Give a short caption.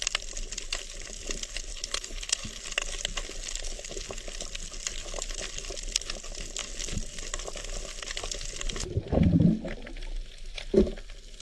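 Underwater reef ambience picked up by a camera at night: a steady crackling hiss full of fine clicks, with several low rushes of water moving past the housing.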